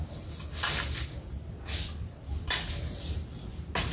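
A long-handled hoe chopping into weedy ground, three faint strikes about a second and a half apart.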